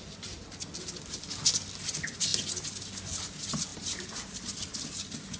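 Coton de Tulear puppies playing on a tile floor: a run of quick clicks and scrapes from claws and toys, mixed with faint whimpers.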